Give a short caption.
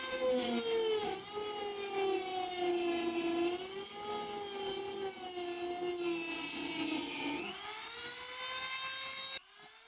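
Handheld rotary tool with an abrasive cutoff wheel cutting through the steel barrels of a double-barrel 12-gauge shotgun: a high, steady motor whine that drops and wavers in pitch as the wheel bites into the metal.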